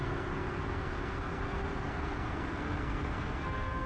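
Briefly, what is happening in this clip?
Rally car engine running hard at speed, heard from inside the cabin over loud road and tyre noise. The engine note shifts in pitch several times.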